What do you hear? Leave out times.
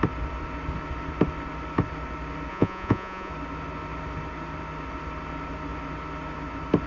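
Computer keyboard and mouse clicks. There are scattered single clicks.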